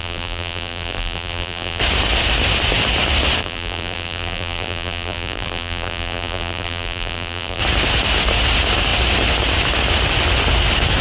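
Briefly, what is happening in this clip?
Steady rain falling on a paved path, grass and trees.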